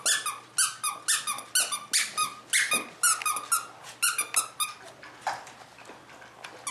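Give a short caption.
Squeaker in a plush dog toy being chewed by a basset hound.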